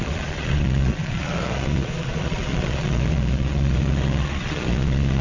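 Motorboat engine running steadily with the boat under way: a loud, low, even drone.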